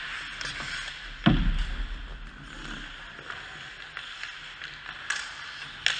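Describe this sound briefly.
Ice hockey play at close range.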